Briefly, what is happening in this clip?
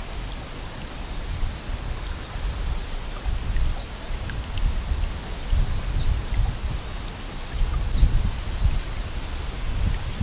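A steady, high-pitched chorus of insects singing in summer fields, with gusts of wind buffeting the microphone in uneven low rumbles.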